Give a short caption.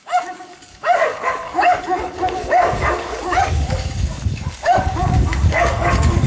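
Dogs barking again and again in quick runs, chasing a herd of wild boar.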